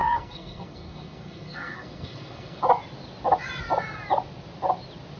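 A mother hen clucking in about eight short, separate calls, while her chicks peep faintly and high.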